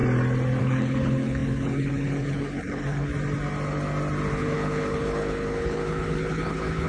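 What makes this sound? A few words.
outboard motor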